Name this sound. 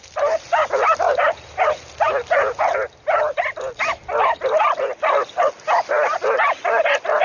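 dog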